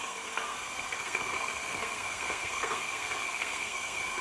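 KitchenAid Artisan stand mixer running at a steady speed with a high motor whine, its beater working a crumbly pastry dough in a glass bowl.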